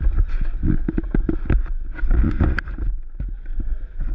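Open-air restaurant terrace ambience: a steady low rumble of wind on the microphone under a busy run of short knocks and clatter.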